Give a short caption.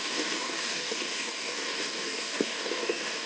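Beef, broccoli and noodles sizzling in an enamelled cast-iron pan with a steady hiss, with scattered light clicks and scrapes as the food is stirred and tossed.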